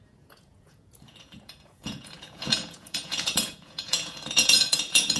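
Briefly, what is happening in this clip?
Hard Cry Baby sour gumballs clicking and rattling against one another as hands rummage through a pile of them.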